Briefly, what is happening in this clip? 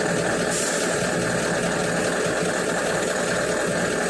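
A steady motor drone, even in level throughout.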